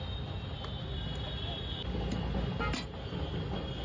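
Street traffic noise: a steady low rumble of passing vehicles with a thin high whine over it, loud enough to cover the chutney being poured and stirred.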